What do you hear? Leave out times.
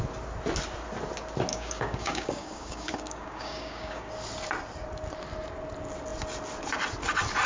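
Chef's knife slicing through raw beef on a cutting board: the blade scrapes and taps the board in short sawing strokes.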